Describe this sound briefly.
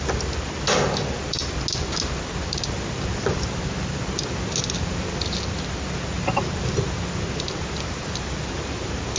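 Small parts of a cordless impact driver's mechanism clicking and tapping against each other as they are handled and fitted back together: irregular sharp clicks, a few in quick clusters.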